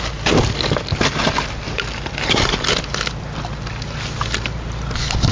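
Irregular clicks and crackling rustles close to the microphone, the noise of a small camera being handled or moved against, with a louder rustle near the end as the camera is picked up and swung round.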